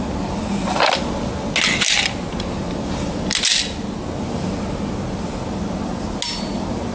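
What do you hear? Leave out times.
Shadow Systems MR920 9mm pistol firing.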